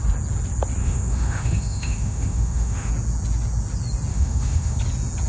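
Cicadas buzzing steadily at a high pitch, with a few faint soft hoof thuds from a horse walking on sand.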